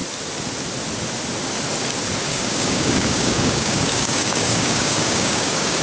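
Steady rain and wind noise, with wind gusts buffeting the microphone.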